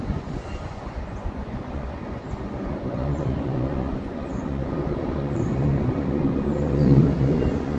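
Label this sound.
engine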